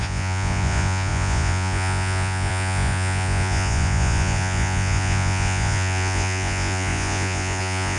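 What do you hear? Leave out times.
International 844 XL tractor's diesel engine working steadily under load while pulling a disc harrow through stubble.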